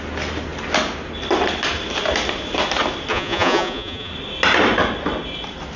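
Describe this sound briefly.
Handling noises from unboxing a plastic toy bus. A cardboard box and its packaging scrape and rustle, and the plastic bus clicks and knocks against a wooden table in irregular short knocks.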